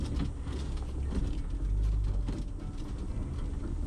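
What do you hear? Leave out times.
Ford Bronco driving slowly over a rough dirt trail, heard from inside the cabin: a steady low rumble of engine and tyres, with scattered knocks and rattles as the suspension goes over ruts and rocks.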